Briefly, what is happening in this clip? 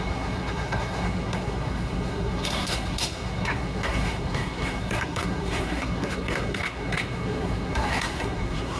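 Steady low hum of a commercial kitchen's ventilation.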